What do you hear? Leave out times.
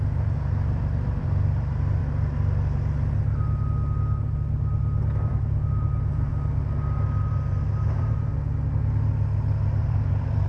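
Caterpillar 963B track loader's six-cylinder diesel engine running steadily under work.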